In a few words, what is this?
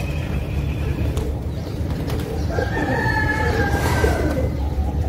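pigeon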